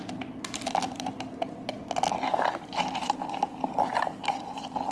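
Crisp ticks and crunches of puffed pearl barley being dropped into a jar, then a metal spoon clinking and scraping against the jar as it stirs the barley into milk.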